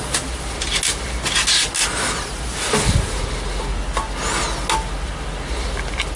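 Hands handling the pump head of a small airbrush compressor: scattered clicks and rubbing of plastic and metal parts, with a soft knock about three seconds in.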